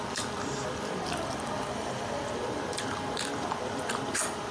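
Two people eating momos and chowmein close to the microphone: chewing, with four short sharp clicks, the loudest about four and a half seconds in.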